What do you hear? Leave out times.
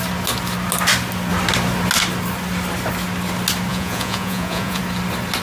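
Small screwdriver loosening the keyboard retaining screws in the plastic underside of an HP ProBook 6550B laptop.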